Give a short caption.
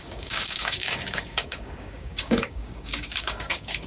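Shiny plastic wrapper of a wafer candy bar crinkling and tearing as it is pulled open by hand.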